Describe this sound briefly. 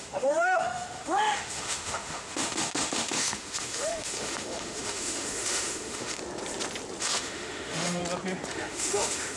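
Loud shouted calls.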